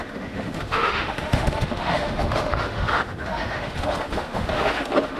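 Riding noise from a Scott Scale 970 hardtail mountain bike descending a dirt flow trail: tyres on dirt and frequent knocks and rattles from the unsuspended frame and drivetrain over bumps, under a steady rush of wind on the microphone.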